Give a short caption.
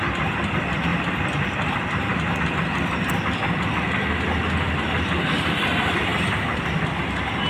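Combine harvester running steadily while cutting paddy: a continuous mechanical drone from its engine and threshing machinery.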